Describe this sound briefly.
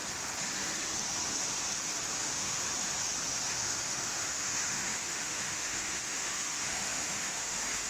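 Rain falling steadily on garden plants and surfaces, a continuous even hiss of drops.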